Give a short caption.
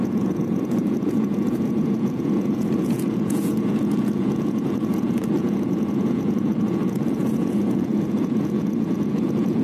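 Steady jet airliner cabin noise on final approach.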